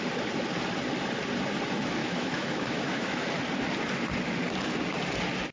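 Shallow rocky stream running, a steady watery hiss, with a few close crackles about four and a half seconds in as a person walks past carrying a rustling plastic bag. The sound cuts out for a moment near the end.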